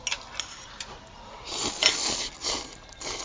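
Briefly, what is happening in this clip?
Metal chopsticks and a spoon clinking against stainless-steel bowls while noodle soup is served and eaten: many short, sharp clinks.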